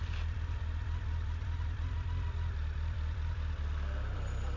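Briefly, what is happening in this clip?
Honda X4's inline-four engine running at low speed, a steady low rumble as the motorcycle rolls slowly along.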